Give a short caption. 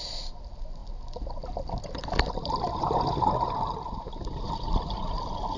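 Scuba diver breathing through a regulator underwater.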